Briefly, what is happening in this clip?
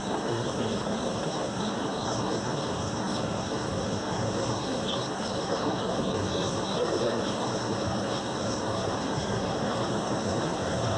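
Rushing water: a steady noise that slowly grows louder, with scattered short high chirps over it.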